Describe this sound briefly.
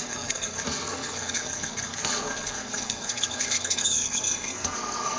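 Metal lathe running under load as a 23/32-inch Morse taper twist drill cuts into a spinning hand wheel blank.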